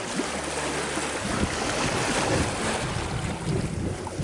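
Sea water rushing and splashing at a sailboat's bow where dolphins are breaking the surface, with wind buffeting the microphone.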